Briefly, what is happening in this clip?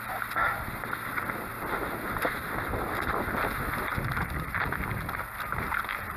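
Irregular rubbing and knocking from a camera strapped to a running pack, with wind on the microphone, as the runner moves along.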